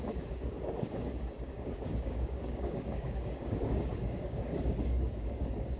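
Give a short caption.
Passenger coach of an Indian Railways express running at speed, heard from on board.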